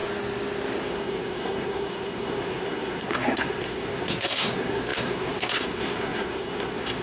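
Small sharp clicks and scrapes from a SIM card tray being handled and pushed into the top edge of an iPhone 3GS, in a handful of separate clicks from about halfway through, over a faint steady hum.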